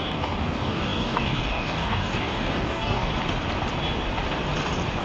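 Tsunami floodwater rushing through streets, a steady dense rushing noise with scattered knocks, cracks and brief squeals from cars and debris carried in the flow; the sharpest crack comes near the end.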